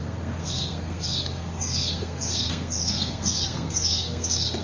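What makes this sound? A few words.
bird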